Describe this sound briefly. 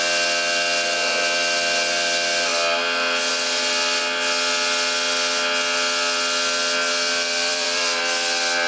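Compressed-air paint spray gun spraying, a steady hiss over the steady hum of the running air compressor.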